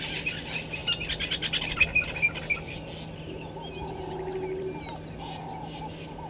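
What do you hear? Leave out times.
Wild birds calling in the bush: several loud bursts of harsh, chattering calls, over a lower note that repeats steadily through most of the stretch. A constant low hum lies underneath.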